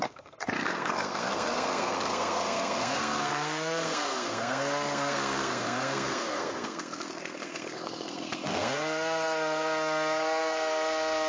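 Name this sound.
chainsaw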